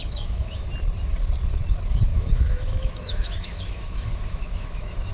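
A bird singing short phrases of quick, high, descending chirps, one near the start and another about three seconds in, over a steady low rumble.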